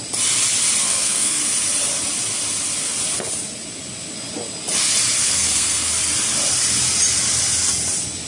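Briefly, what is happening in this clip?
Maxi roll tissue paper band saw cutting machine running.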